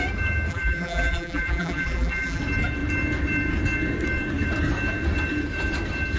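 Freight train cars rolling past: a steady rumble of steel wheels on rail, with a few steady high-pitched tones held through it.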